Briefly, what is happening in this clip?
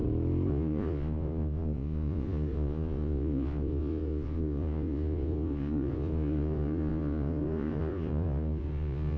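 Yamaha Ténéré 700's parallel-twin engine running under way on a dirt track, heard from on the bike, its revs rising and falling constantly with throttle and gear changes.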